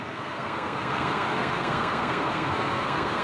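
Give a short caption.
Water pouring over a small concrete weir into a stream.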